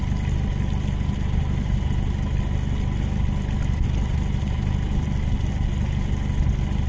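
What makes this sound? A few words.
boat motor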